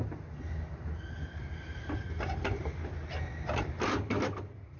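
Replacement vacuum brake booster being pushed and worked into its mounting on the firewall: several sharp metal knocks and a faint squeaking scrape, over a steady low hum.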